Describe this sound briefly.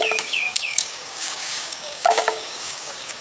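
Light clicks and taps from a kitchen knife slicing pieces of yellow produce against the thumb, with the pieces dropping into an aluminium pot.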